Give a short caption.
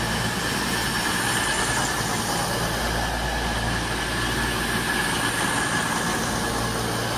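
Class 222 Meridian diesel multiple unit running alongside the platform close by: a steady, loud rumble of its underfloor diesel engines and wheels on the rails, with a steady high whine.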